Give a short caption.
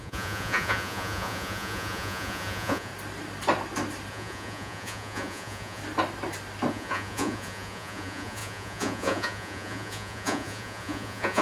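Irregular clinks and knocks of square metal tamagoyaki pans and chopsticks as thick egg rolls are turned and shifted on the stove, over a steady low hum.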